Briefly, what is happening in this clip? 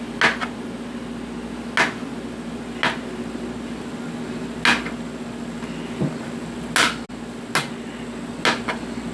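Kitchen knife chopping boiled eggs.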